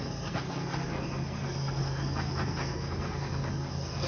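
Small handheld gas torch running with a steady hiss as its flame is passed over wet epoxy resin to pop surface bubbles.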